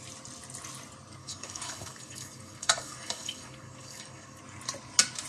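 Marinated chicken pieces being stirred with a spoon in a stainless steel pot: faint wet stirring sounds, with a few light clicks of the spoon against the pot.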